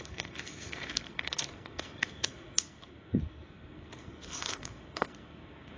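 Plastic bag crinkling and rustling as it is handled, in irregular bursts with sharp clicks, and a short dull knock about halfway through.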